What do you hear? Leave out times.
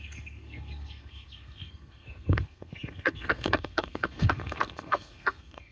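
A flock of chickens clucking and calling.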